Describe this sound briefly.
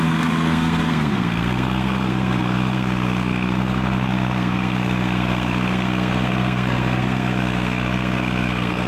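Massey-Harris Pony 820 tractor engine running steadily while pulling a one-furrow plough through stubble.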